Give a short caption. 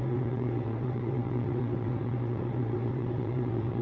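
A steady low hum of background machine-like noise, even throughout.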